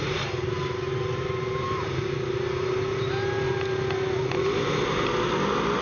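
A row of side-by-side UTVs running at a race start line, several engines idling together, with engine pitches rising and falling a little now and then and the sound getting slightly louder about two-thirds of the way through.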